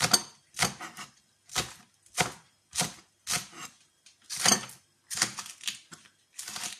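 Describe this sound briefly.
Chef's knife chopping spring onion on a cutting board.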